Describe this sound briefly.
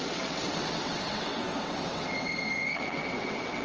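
Forway WS65 skid steer loader's diesel engine running loud and steady with its hydraulics working the lift arms and bucket. Now and then there are sharp metallic knocks and brief high squeaks.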